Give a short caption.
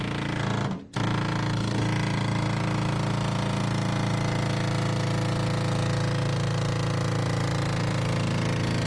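Long-barrel pneumatic air hammer fitted with a slotted panel cutter, chiselling through the sheet-metal trunk floor.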